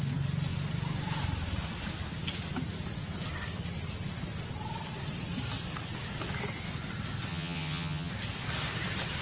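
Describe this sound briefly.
Outdoor forest ambience.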